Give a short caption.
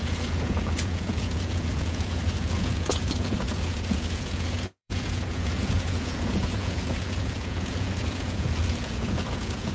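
Steady low road and engine rumble inside a moving car, with a couple of faint ticks.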